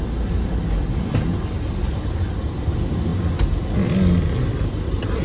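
Car engine idling, heard from inside the cabin as a steady low rumble.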